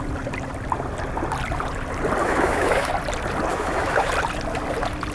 Berville-sur-Mer, France - Risle river
Sound of the Risle river, on a beach just near the Seine river. We could believe we are at the sea.